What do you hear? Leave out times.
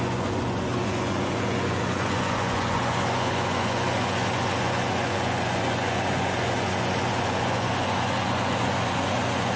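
Allis-Chalmers Gleaner A combine running, its Perkins P6 six-cylinder diesel engine holding a steady note under the rushing of the threshing mechanism.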